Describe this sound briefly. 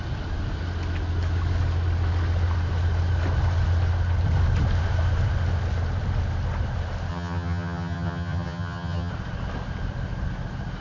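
Steady low drone of a river boat's engine as the boat passes along the river.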